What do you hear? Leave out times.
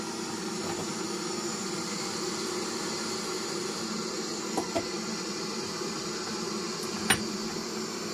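Handheld gas blowtorch on a screw-on gas cartridge burning steadily with an even hiss, heating a knife blade red hot for hardening.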